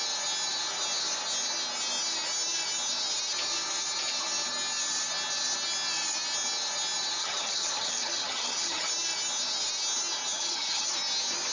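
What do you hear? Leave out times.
Electric hair clipper buzzing as it cuts through hair.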